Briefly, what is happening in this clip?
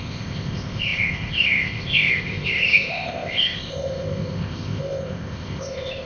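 Wild birds singing outdoors: several songbirds chirping in repeated short phrases.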